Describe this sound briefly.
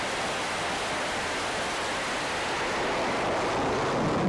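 Single jet engine of an F-35C on the carrier's catapult, run up to full power.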